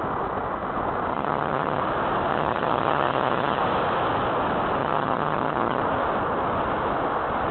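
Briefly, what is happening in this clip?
Loud, steady rush of wind over the microphone of a small keychain camera mounted on the wing of an RC glider in flight.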